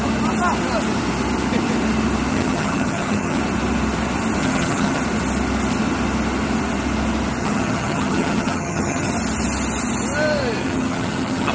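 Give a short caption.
Crawler water-well drilling rig running under power, a loud, steady mechanical din of engine and drilling machinery.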